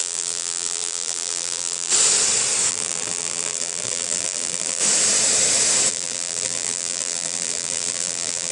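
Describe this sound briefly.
Vacuum cleaner running steadily, its suction driving a Lego vacuum engine at a slow idle.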